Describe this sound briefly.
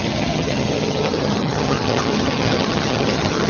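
Small rocky waterfall.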